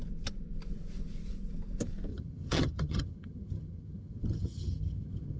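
1996 Buick Regal engine idling smoothly and steadily, heard from inside the cabin, with a few light clicks and one sharp clunk about three seconds in; the engine note grows louder near the end.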